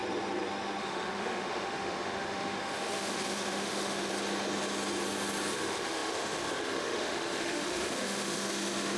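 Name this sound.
metal lathe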